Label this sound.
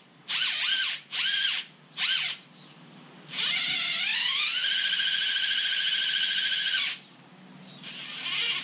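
RC car motor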